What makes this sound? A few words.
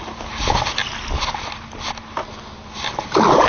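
water splash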